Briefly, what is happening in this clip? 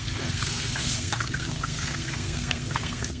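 Water splashing and trickling in small irregular bursts, over a steady low hum.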